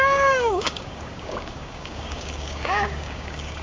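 A toddler's high, whiny voice: one long drawn-out "Nooo", held and then falling in pitch at the end, followed by a short second cry about three seconds in.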